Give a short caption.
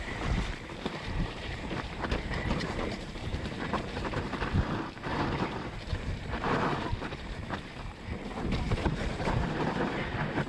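Mountain bike riding fast down a muddy dirt trail, with wind buffeting the on-bike camera microphone over the steady rumble of the tyres and frequent knocks and rattles from the bike over bumps.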